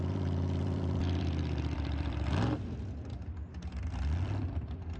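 Loud jet boat engine running at speed with a steady low engine note. A little under two and a half seconds in, the pitch sweeps up briefly as it revs. After that the sound turns rougher and wavering.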